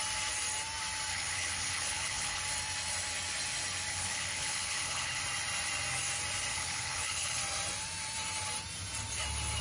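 Cordless drill spinning a wire wheel brush against a rusty exhaust pipe, scrubbing off the corrosion. A steady motor whine with the scratchy grind of the wire bristles, the pitch sagging slightly now and then as the brush is pressed in.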